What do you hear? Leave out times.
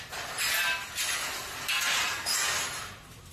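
Metal tent-frame arches and pipe sections clanking and scraping as they are handled and fitted together.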